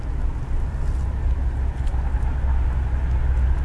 A very clean recording od the city park Herngarten in Darmstadt during lockdown. Not many side sounds like cars etc. are hearable